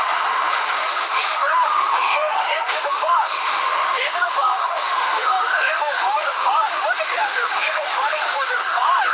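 A man's excited live commentary, thin and narrow-band like a broadcast feed, over a steady hiss.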